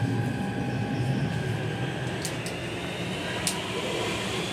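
Inside a moving passenger train: a steady rumble with a steady high whine, a lower whine that fades out about halfway, and a few sharp clicks.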